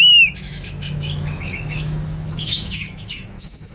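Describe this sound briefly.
Orange-headed thrush singing.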